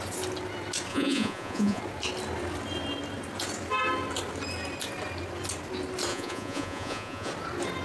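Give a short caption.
Close-up eating sounds: wet chewing, lip smacks and fingers squishing rice in curry, as a run of scattered small clicks and smacks.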